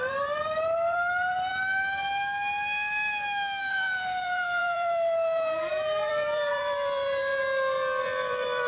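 A loud siren wailing, its pitch climbing steeply at the start, rising slowly and then sinking in a long slow fall. A second siren tone winds up from low about halfway through, and the two pitches sound together.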